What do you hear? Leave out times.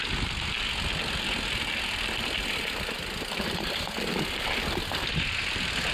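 Mountain bike rolling down a rough, rocky dirt trail.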